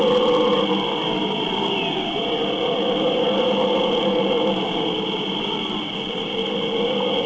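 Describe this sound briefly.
An old field recording of howler monkeys howling, played back over loudspeakers.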